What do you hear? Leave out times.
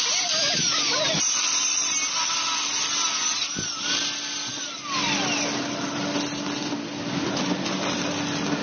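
Handheld angle grinder cutting mild-steel square tube in two short bursts.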